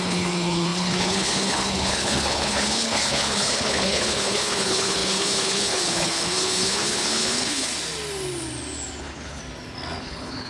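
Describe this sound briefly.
Light limited super stock pulling tractor's turbocharged diesel engine running at full throttle while dragging the sled.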